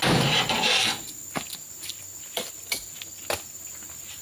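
A heavy thud followed by about a second of scraping, rustling noise, then four sharp clicks spread over the next few seconds.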